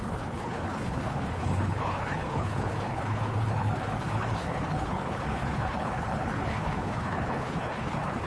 stuttgart, urban park
sunday in the urban park
Stuttgart, Germany, July 2011